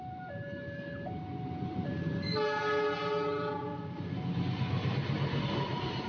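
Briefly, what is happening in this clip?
Level-crossing warning alarm alternating steadily between two tones.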